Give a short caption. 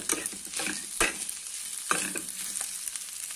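Fried rice sizzling in a hot frying pan while a metal spatula tosses and scrapes it, with frequent scrapes and taps of the spatula against the pan.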